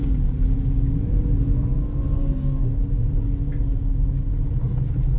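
2019 Jeep Wrangler JL driving over dirt: its engine running with a steady drone over a low rumble, the pitch shifting slightly as it moves.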